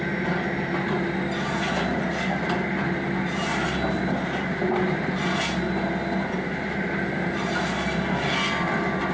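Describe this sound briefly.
AMR Solomat Auto automatic firewood circular saw, driven by a tractor, running steadily.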